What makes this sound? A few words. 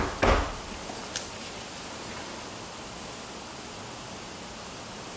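soap mold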